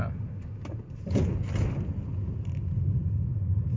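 Car interior road and engine rumble while driving, heard from inside the cabin, steady and low, with a brief louder rush about one and a half seconds in.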